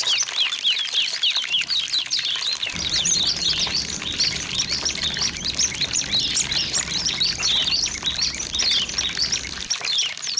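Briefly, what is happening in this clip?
Small songbirds chirping in a dense, unbroken chorus of short, high, quickly falling notes, several birds calling over one another without pause.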